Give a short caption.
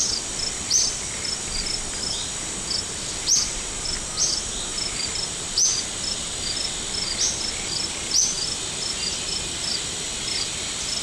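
Insect chorus.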